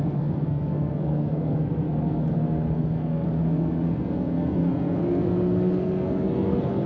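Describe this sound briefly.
Mazda MX-5 ND1 Miata's four-cylinder engine heard from inside the cabin, accelerating hard.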